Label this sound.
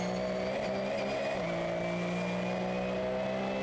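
race car engine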